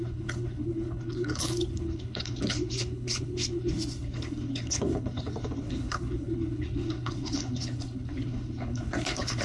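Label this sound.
plastic bottle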